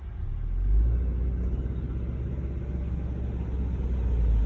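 Low, steady rumble of a car driving, heard from inside the cabin, swelling about a second in.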